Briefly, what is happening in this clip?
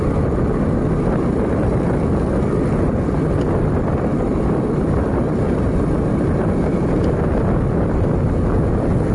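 Steady ride noise from a moving vehicle: a vehicle engine running under a continuous rush of wind across the microphone, with no change in pace.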